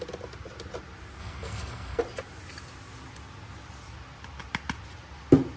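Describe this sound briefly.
Scattered light clicks and taps of small plastic miniature-kitchen toy pieces being handled and set down.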